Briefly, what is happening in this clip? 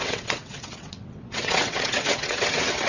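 Clear plastic wrapping crinkling and rustling as it is handled and pulled off a rolled canvas.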